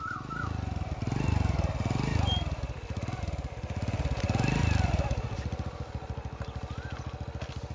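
Small single-cylinder commuter motorcycle engine running, revved up twice, then switched off just before the end. A few short bird chirps follow.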